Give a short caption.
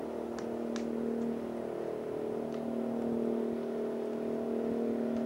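RNLI lifeboat's engines droning steadily as it runs at speed.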